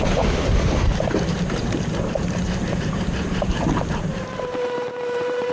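Wind rumbling on the microphone over choppy water around a small boat, with a few light clicks. About four and a half seconds in the rumble drops away and a faint steady hum takes over.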